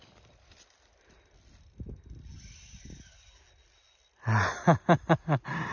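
Fishing reel ratcheting as line is wound in against a hooked pike, with a run of about five loud rasping pulses about four and a half seconds in.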